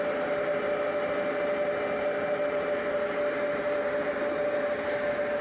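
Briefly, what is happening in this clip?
Geminis GE 650 gap-bed centre lathe running under power: a steady whine from the geared headstock over a busy mechanical rattle.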